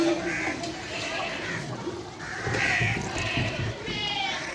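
Crows cawing several times, over faint background voices.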